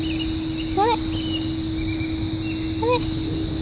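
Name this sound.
insects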